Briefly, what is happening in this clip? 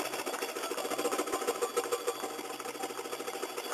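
Belly-dance accompaniment carried by fast, continuous percussion rolls, a rapid rattling beat.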